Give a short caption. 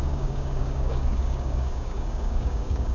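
Four-wheel-drive vehicle's engine heard from inside the cab as it creeps along a snowy trail, its low hum shifting in pitch a few times. Occasional knocks and rattles from the body.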